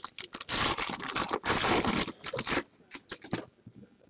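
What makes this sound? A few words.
foil wrapper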